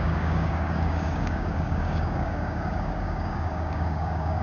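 Steady background road noise: a constant low hum and rumble from traffic.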